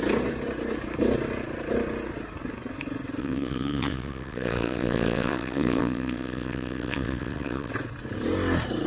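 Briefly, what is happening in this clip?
KTM dirt bike's engine revving up and down over a rough, rocky trail, with clatter and knocks from the bike over the stones.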